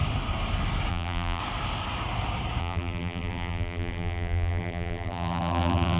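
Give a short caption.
Diesel semi trucks pulling loaded dump trailers drive past one after another with engines running and tyres on the slushy road.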